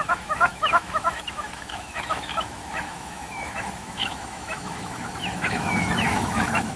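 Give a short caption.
Spotted hyenas giggling.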